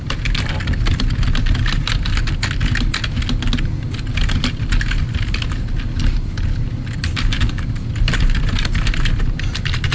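Typing on a standard wired USB computer keyboard: quick runs of key clicks with short pauses between words and sentences.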